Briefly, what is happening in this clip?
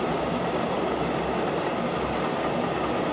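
Long freight train of high-sided open goods wagons rolling steadily past, the steel wheels running over the rails.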